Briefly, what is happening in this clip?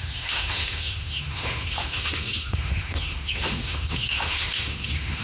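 Light splashing and dripping of water from a plastic tub as a monkey's hands are washed by hand, with scattered small clicks and knocks.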